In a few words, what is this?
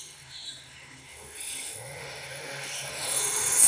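truck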